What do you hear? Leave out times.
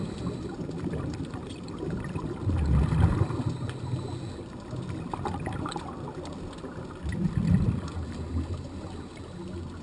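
Muffled underwater sound through a camera housing.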